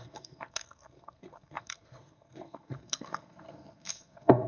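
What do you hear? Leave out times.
Close-miked eating sounds: a person chewing mouthfuls of egg curry and rice, with many short wet clicks and crackles.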